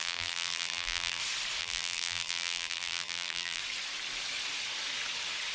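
Sierra fish fillets frying in oil in a cast-iron skillet: a steady, even sizzle.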